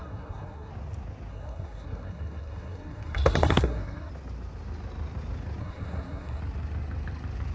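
A custom show van's engine running low as the van drives slowly past, with a short, loud burst of rapid pops about three seconds in.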